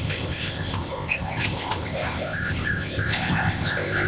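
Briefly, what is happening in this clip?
Steady high-pitched insect drone, with soft rustling of leafy branches being handled and a few light clicks.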